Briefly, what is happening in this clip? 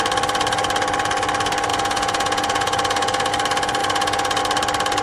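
Steady machine hum with several held tones, unchanged through the picture cuts: the motor and mechanism of an 8mm cine projector running as the film is shown.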